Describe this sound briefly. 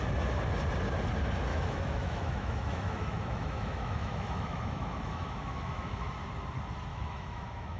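Boeing 787 airliner landing.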